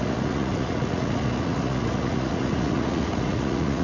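A vehicle engine idling steadily: an even, low hum with a few steady tones and no change in pitch or level.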